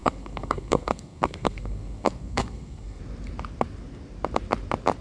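A paper sewing pattern being slashed and spread open by hand: scattered sharp clicks and taps, about three or four a second, irregular.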